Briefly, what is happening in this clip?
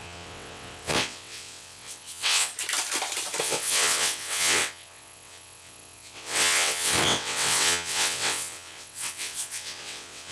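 Irregular knocks, clatter and scraping of hard objects being shifted and handled.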